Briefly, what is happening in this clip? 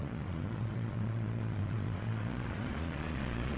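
Steady low hum and traffic-like background.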